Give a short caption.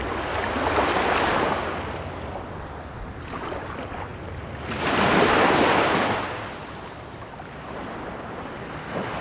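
Small waves breaking and washing up a sandy beach, with about ten surges in all.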